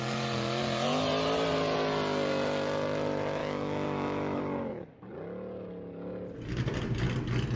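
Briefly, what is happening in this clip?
An engine revving up in a few blips and holding at high revs.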